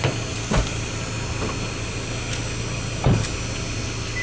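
A car door shutting with one solid thump about three seconds in, after a few lighter knocks, over a low steady hum. A steady high tone starts near the end.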